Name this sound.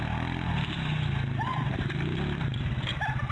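laughter, ATV engine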